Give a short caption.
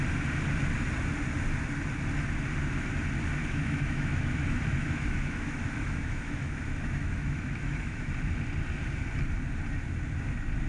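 A car driving steadily along a snow-packed road: engine hum mixed with tyre and road noise, with no sudden changes.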